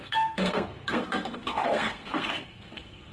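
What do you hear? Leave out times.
A steel ladle stirs thick chicken curry in an aluminium pot, mixing in spice powders, with repeated scraping and clinking of metal on metal.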